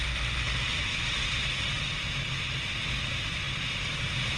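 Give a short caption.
Ride sound from a small two-stroke moped: wind rushing over the action camera's microphone with the engine running underneath.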